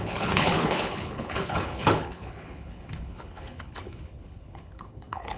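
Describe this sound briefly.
Small dog crunching a treat.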